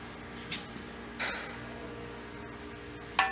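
Hammer blows on a steel punch, driving a stuck knee lock out of a Bridgeport milling machine's cast iron knee. There are four sharp metallic strikes: two spaced out early on, then two in quick succession near the end, the last ones ringing briefly.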